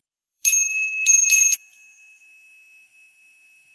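Small high-pitched bell struck three times, the last two strikes close together, then one clear tone ringing on and fading slowly. It is the bell that closes a meditation sit.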